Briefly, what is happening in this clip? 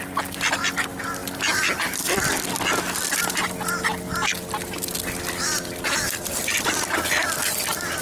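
A flock of mallards quacking while they peck food off a concrete walkway.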